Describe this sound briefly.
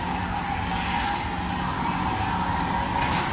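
PeopleMover ride train running along its track, a steady hum and rumble from its linear induction motors and wheels.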